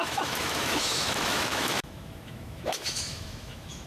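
Heavy rain hissing steadily on the ground and the golf cart's canopy, with a few short taps, cutting off abruptly about two seconds in. Then a quieter outdoor stretch with a single sharp snap about three seconds in.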